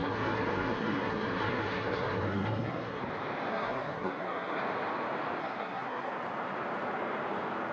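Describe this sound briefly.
Swiss Airbus A330-300 with gear down on approach, flying low overhead on its two Rolls-Royce Trent 700 turbofans: a steady jet rush with whining tones that slide slowly down in pitch as it passes, easing off a little after it goes by.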